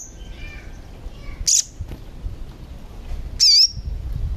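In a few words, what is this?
sunbird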